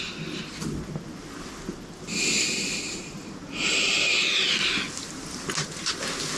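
Two breathy exhales close to the microphone, then three light, sharp clicks of small metal tool parts being handled against a steel block.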